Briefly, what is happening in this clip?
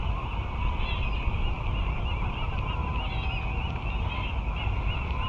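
Ospreys calling at the nest: a long series of short, high, repeated chirps, over a steady low rumble.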